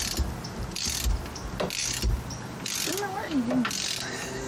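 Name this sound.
ratchet wrench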